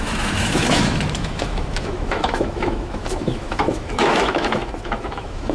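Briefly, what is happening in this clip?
Door sliding open and a wheelchair being wheeled over a wooden floor.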